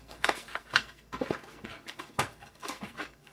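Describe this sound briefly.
Electric fan being dismantled by hand: scattered clicks, knocks and clinks of fan parts and screws being handled.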